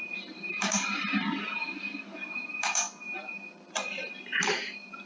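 Computer mouse clicking, faint, about four separate clicks spaced a second or so apart.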